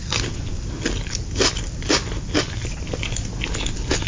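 A person chewing a mouthful of burger with mouth closed, close to the microphone: faint, irregular chewing clicks, a few a second.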